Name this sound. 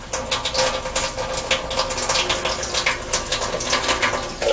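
running water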